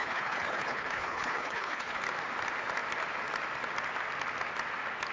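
A large audience applauding, many hands clapping in a dense, steady stream.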